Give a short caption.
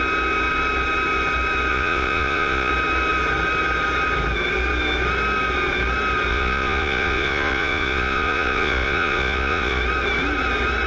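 Deutz-Fahr Agrotron X710 tractor's diesel engine pulling a sled at full load, heard from on board.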